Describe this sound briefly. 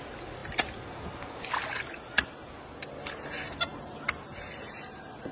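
Wet cloth being scrubbed with a brush and sloshed in a soapy concrete washtub, with a few sharp clicks and knocks scattered through it.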